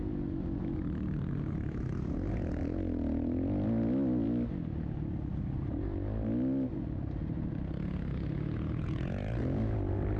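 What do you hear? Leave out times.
Dirt bike engine revving hard over and over, its pitch climbing and dropping with each throttle change and gear shift on a motocross track.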